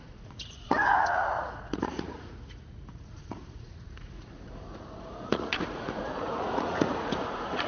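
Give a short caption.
Tennis rally.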